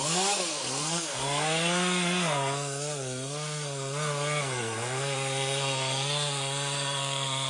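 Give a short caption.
Husqvarna 395XP chainsaw (a big single-cylinder two-stroke) running at full throttle as it cuts through a large trembesi (rain tree) log. Its pitch sags and recovers as the chain bites, and the revs drop sharply and climb back several times.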